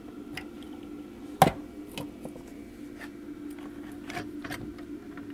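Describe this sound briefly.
Bench work on a circuit board with a soldering iron: scattered light clicks and taps of handling over a steady low hum.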